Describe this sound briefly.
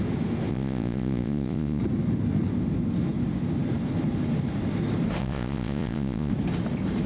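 Boeing 737-800 cabin noise heard from a seat over the wing on final approach: a loud, steady rumble of engines and rushing air.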